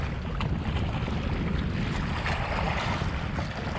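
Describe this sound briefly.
Steady wind buffeting the microphone over small waves washing against a rocky shoreline.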